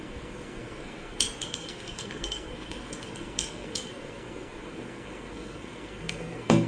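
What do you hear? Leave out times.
A spoon clinking against a drinking glass while stirring.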